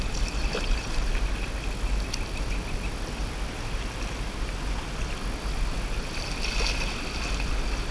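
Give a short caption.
A canoe being paddled down a fast river: steady rushing and lapping of the current around the hull, with a few sharp paddle knocks and splashes over a continuous low rumble.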